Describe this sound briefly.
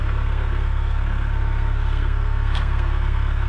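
Excavator's diesel engine running steadily at idle.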